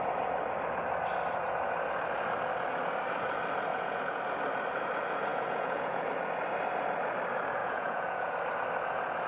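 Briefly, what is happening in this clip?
Radio-controlled scale Volvo A45G articulated dump truck running with a steady engine sound as it works through gravel.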